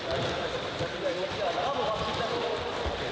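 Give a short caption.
Wrestlers drilling on gym mats: a continual run of thuds and slaps of bodies and feet hitting the mat, under indistinct voices.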